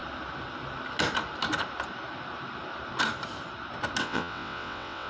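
Mechanical clicks of the piano-key cassette buttons on a Jensen CD-550 portable CD/cassette boombox being pressed: a quick run of sharp clicks about a second in, a single one in the middle, and a short cluster of clicks a second later.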